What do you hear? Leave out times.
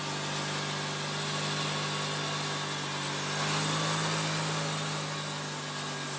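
Small 18-horsepower engine of a Wood-Mizer sawmill, just started, running at a steady speed.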